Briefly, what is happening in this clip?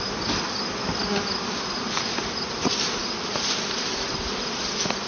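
Honey bees humming around an open hive, with a steady high-pitched insect trill behind. A few faint knocks come from the wooden hive boxes and frames being handled.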